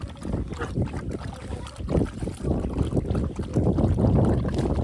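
Several dogs lapping milk from a plastic tub, with irregular wet slurping strokes. Wind buffets the microphone in a steady low rumble.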